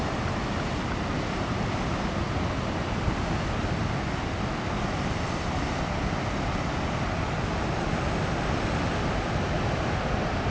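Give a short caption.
Ocean surf at a king tide.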